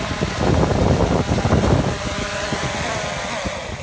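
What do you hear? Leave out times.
DJI Phantom quadcopter's four electric motors and propellers buzzing as it hovers low and lands, with rotor wash and wind buffeting the microphone.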